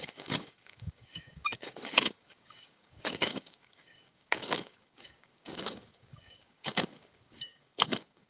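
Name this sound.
spade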